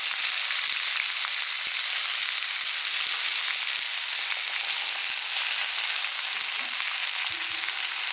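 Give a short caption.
Sliced cucumber and carrot frying in hot oil in a carbon steel wok.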